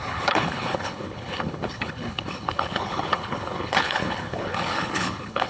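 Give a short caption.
Ice hockey sticks slapping pucks during shooting practice.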